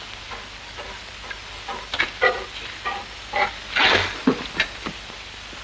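A run of light clicks and knocks with one short rustle in the middle, as the small wooden keg hung on a St. Bernard's collar is handled.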